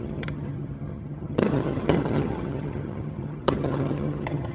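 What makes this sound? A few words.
fireworks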